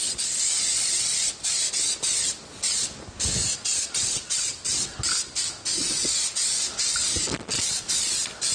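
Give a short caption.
Masking tape being peeled off freshly painted car body molding: a loud crackling rip that comes in stretches broken by many short pauses.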